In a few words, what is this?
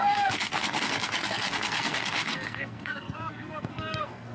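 clapping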